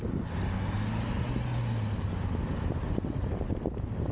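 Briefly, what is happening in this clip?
Car traffic heard from a moving bicycle.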